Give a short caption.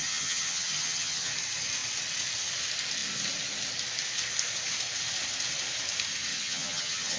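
Model freight train rolling past on a layout: a faint steady hiss with light crackle and scattered ticks, and a low motor hum that comes and goes.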